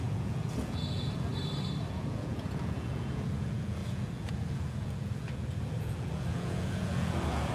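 Steady road traffic noise from passing motorbikes and cars, a continuous low rumble.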